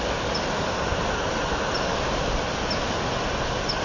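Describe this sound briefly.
Creek in flood after heavy rain, its swollen, muddy water rushing with a steady, even noise.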